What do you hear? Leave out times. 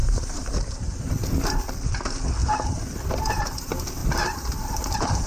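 Mountain bike descending a rough dirt trail: steady wind and trail rattle, with repeated short, high squeals from the squeaky brakes each time they are applied.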